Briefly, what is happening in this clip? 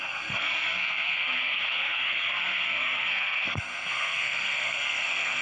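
FM radio static from a Tecsun PL-310ET portable receiver tuned to 91.5 MHz: a steady hiss with a weak broadcast voice buried under it, the sign of a distant station received only by tropospheric ducting.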